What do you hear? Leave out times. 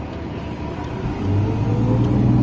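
Fire truck's diesel engine running.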